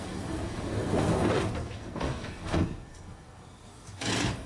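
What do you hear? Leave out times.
Inside a JR West 221 series electric train running along the line.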